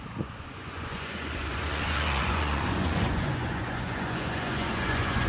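Road traffic passing close by: engine rumble and tyre noise that grow louder about one and a half seconds in and stay loud.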